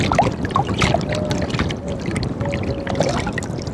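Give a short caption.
Water splashing and trickling as hands swish raw lobster meat around in a pot of water to rinse it, with drips falling back into the pot.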